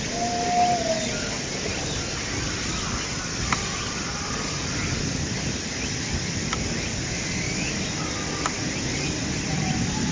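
Outdoor ambience: a steady high hiss over a low background rumble, with three faint sharp clicks and a few brief faint chirps.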